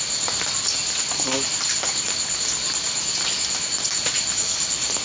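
Crickets chirping in a steady, high, continuous trill, with scattered light clicks of chopsticks against bowls.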